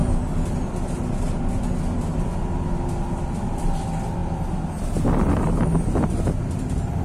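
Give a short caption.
VW 26.330 OTA bus engine heard from inside the passenger cabin.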